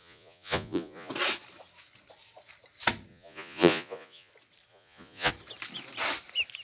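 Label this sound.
trowel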